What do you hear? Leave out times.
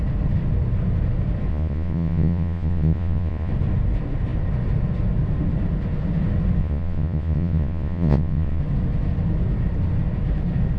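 Steady low drone of a ship's engines and machinery heard on deck, with a faint steady whine above it and one sharp click late on.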